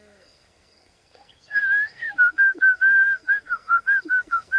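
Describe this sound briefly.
A person whistling a tune.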